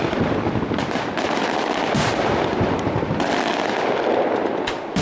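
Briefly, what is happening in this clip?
Aerial firework shells bursting one after another.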